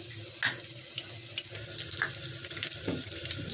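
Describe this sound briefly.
Breadcrumb-coated bread balls deep-frying in hot oil: a steady high sizzle full of small crackles, with a couple of sharper pops.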